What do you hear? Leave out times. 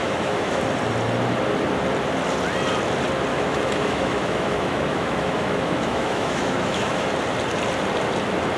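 Steady drone of a small container ship's machinery heard across the water, with a faint constant tone in it. It is mixed with wind and water noise.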